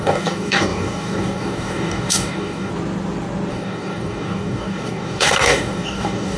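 A hand-held lighter being struck to light a smoke: a few small clicks, then one sharp click of the lighter about two seconds in. About five seconds in comes a louder crackling burst lasting under half a second.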